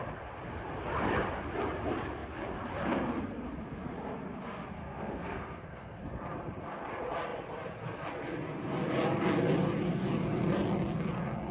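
F-16 fighter jet's engine at high power during a display manoeuvre: a dense rushing roar with a rough crackle, swelling louder from about eight and a half seconds in.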